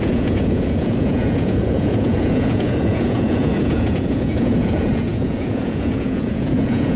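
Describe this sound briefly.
BNSF intermodal freight train rolling past at speed: a steady, loud rumble of steel wheels on rail from double-stack container well cars and trailer-carrying flatcars.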